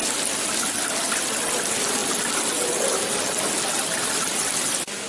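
Water running and trickling through the stone channels of an indoor stone water garden: a steady splashing hiss that abruptly drops quieter about four and a half seconds in.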